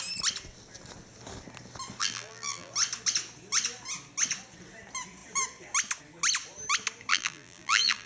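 Plush squeaky toy squeaking over and over as a dog chews it: short, high squeaks in an irregular string, some bending up or down in pitch, with a brief pause about half a second in.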